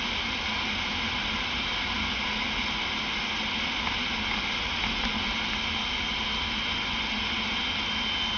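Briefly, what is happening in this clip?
Steady rush of air over a glider's canopy and fuselage in flight, heard from inside the cockpit.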